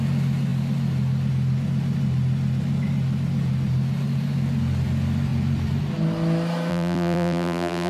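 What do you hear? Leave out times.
Turbocharged Toyota Supra engine on a chassis dyno making a full-throttle pull worth 959 horsepower at the wheels.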